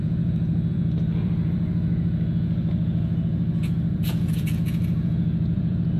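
A steady low mechanical hum with a fine rapid pulse. About four seconds in, a few brief light scratchy ticks as the peacock-feather wand toy brushes about.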